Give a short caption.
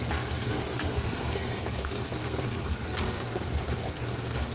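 Sweet-and-sour sauce bubbling and sizzling in a wok around fried tilapia. A metal spatula scrapes and taps the pan a few times.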